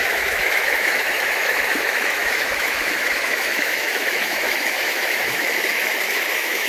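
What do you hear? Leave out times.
Shallow stream rushing and babbling over rocks and stones in a steady, even wash of water noise.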